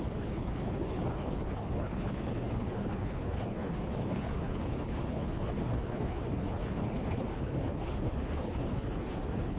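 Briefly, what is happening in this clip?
Steady wind rush on the microphone mixed with the engine and tyre noise of a Triumph Tiger 1200 motorcycle cruising at highway speed.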